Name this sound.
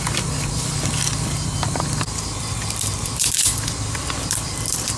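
sticks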